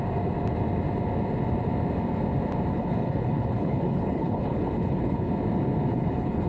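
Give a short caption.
Honda VFR750F's V4 engine under way on the road.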